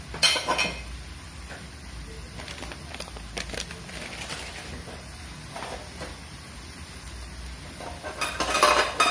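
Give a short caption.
Metal pots, pans and utensils clinking and clattering in a kitchen.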